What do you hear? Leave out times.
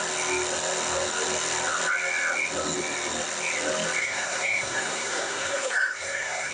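Electric jigsaw with a new blade cutting a circular hole through the sheet-metal floor of a pickup truck bed. It runs steadily with a few brief dips.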